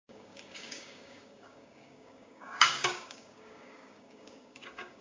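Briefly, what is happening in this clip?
Short clattering clinks from a parts tray and tools being handled and set down on the bench while a lock is readied for gutting. They come in a few brief bursts.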